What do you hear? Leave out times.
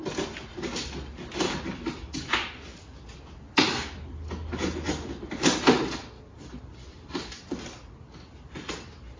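Hand chisel scraping old glazing putty out of a wooden window sash: irregular scrapes and sharp clicks of the blade against putty, glass and wood.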